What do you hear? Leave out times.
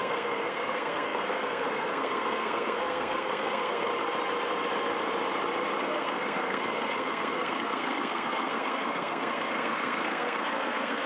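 Engines idling steadily, a loud continuous engine noise with a faint steady hum running through it.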